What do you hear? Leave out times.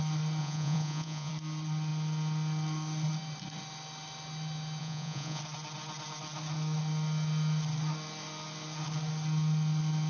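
CNC2418 desktop router milling a copper-clad PCB with a V-shaped engraving bit: the spindle motor runs with a steady low hum and high whine.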